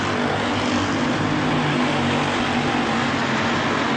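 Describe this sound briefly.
A pack of hobby stock race cars running at racing speed around a dirt oval, their engines making a steady, loud drone.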